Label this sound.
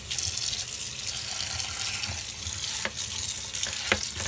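water tap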